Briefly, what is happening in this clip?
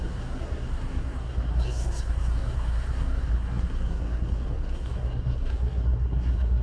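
City street traffic: a steady rumble of vehicle engines passing.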